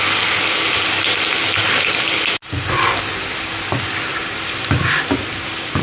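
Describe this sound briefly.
Sliced red onions frying in shallow oil in a nonstick pan, sizzling, while a slotted spoon stirs them and lifts the golden onions out of the oil, scraping and tapping against the pan.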